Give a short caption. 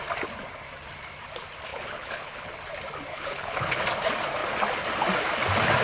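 Lake water lapping and splashing against the shore rocks.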